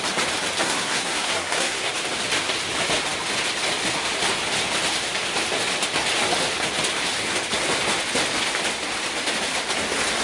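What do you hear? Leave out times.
Heavy hail pelting corrugated tin roofs and plastic sheeting, a loud, steady, dense clatter of countless small impacts.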